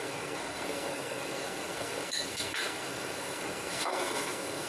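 Perforated metal spatula clinking against an aluminium pressure-cooker pot while salt is stirred into the chicken masala: three sharp taps a little after two seconds in, then a louder scrape and clatter about four seconds in.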